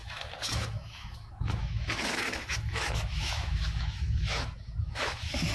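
Handling noise from a metal water pump being turned over by hand on a tabletop: scattered light clicks and knocks with scraping, rustling stretches, busiest about two seconds in and again near the end.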